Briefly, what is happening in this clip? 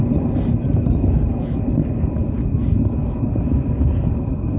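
Distant fireworks going off all over the city: a continuous rumble of far-off booms and crackle.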